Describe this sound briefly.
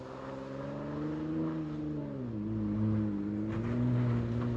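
Jeep Gladiator Mojave's engine revving up and down as the truck drives through muddy puddles, growing louder as it approaches.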